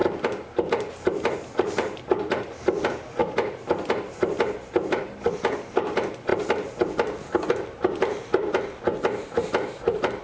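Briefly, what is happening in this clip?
Wooden foot-treadle lathe being pedalled.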